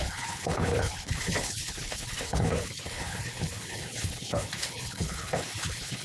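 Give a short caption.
Chopped vegetables sizzling in a nonstick frying pan while a wooden spatula stirs them. The spatula makes irregular taps and scrapes against the pan over a steady frying hiss.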